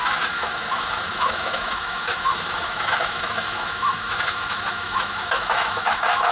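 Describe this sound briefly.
An 80-grit abrasive flap disc, held in the hand, scraping back and forth over a glossy 3D-printed PLA hub, a rough rasping with many small clicks, scuffing the plastic so that cast polyurethane will bond to it. A 3D printer's motors whir steadily underneath.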